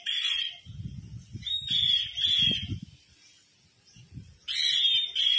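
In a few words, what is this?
parrot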